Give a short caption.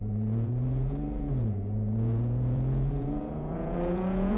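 Nissan GT-R R35's twin-turbo 3.8-litre V6, tuned to about 600 hp, through a titanium exhaust, accelerating hard.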